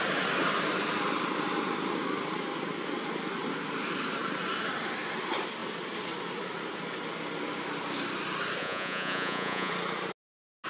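Steady rushing outdoor background noise, with no clear calls or voices. It drops out completely for half a second about ten seconds in, and a short click follows soon after.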